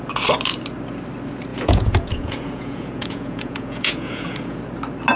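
Metal crown cap of a glass beer bottle prised off with the teeth, with a short pop and hiss about half a second in. A dull thump follows near two seconds, then a couple of light single clicks.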